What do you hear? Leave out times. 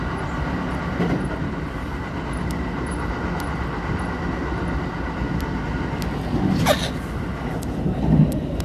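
Kintetsu Nara Line electric train running at speed, heard from inside the carriage.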